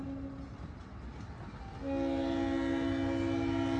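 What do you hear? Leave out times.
Locomotive air horn on a GE B39-8E sounding over the train's rolling rumble.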